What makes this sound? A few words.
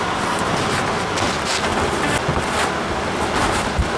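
paint roller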